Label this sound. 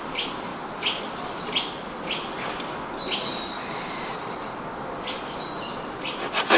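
hand saw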